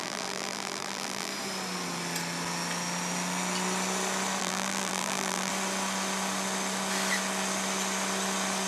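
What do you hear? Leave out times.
Diesel engine of a large wheeled log loader revving up and down as its hydraulic grapple works a load of logs off a log truck.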